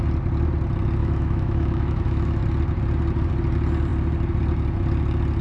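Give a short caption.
Sport motorcycle engines idling steadily at a standstill: a Suzuki GSX-R600 and a Suzuki Hayabusa, both inline-fours, heard through a helmet-mounted microphone.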